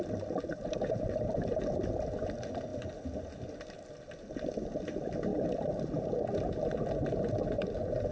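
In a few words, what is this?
air bubbles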